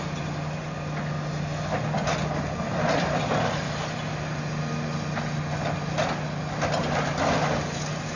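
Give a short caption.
Hydraulic excavator's diesel engine running steadily while it demolishes a brick building, with intermittent crashes and clatter of falling brick and debris.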